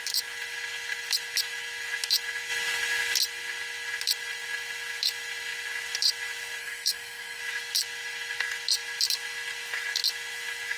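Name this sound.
spoon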